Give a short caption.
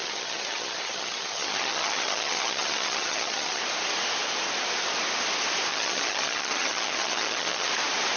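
Forest ambience.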